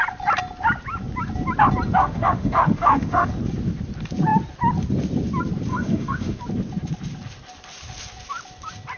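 Podenco andaluz hunting dogs baying (giving tongue) on a chase: quick high yelps, several a second, for the first three seconds or so, then fewer, spaced yelps, over a low rumble.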